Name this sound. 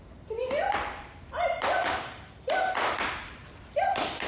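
dog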